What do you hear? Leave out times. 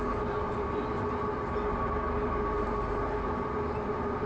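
Steady mechanical hum and low rumble of a stationary Pakistan Railway passenger train, heard from inside a coach, with a few faint clicks.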